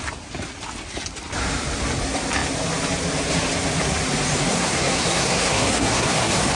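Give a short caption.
Footsteps and light knocks.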